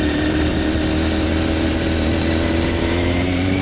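Honda CBR1000RR sportbike's inline-four engine running steadily while riding at a cruise, its pitch easing slightly lower and then rising a little near the end.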